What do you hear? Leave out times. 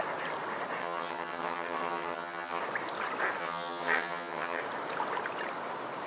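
Sea waves washing steadily over rocks.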